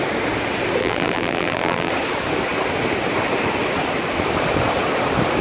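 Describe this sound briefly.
Sea surf washing and breaking against a rocky shore, a steady rush of waves.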